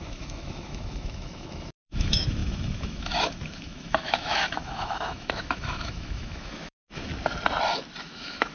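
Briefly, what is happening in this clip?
Chopsticks scraping and clinking against an aluminium mess tin (mestin) as cooked rice and its browned crust are scooped from the bottom, in several short spells over a low steady rumble.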